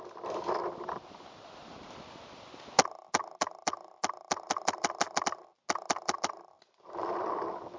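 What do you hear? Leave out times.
A paintball marker firing in quick bursts.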